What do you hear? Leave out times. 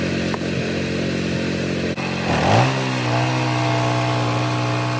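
Kohler gas engine on a manual band sawmill running steadily.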